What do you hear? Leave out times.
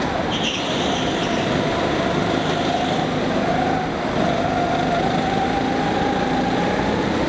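Go-kart engine running at racing speed, its pitch rising and falling as the kart accelerates and backs off through the corners.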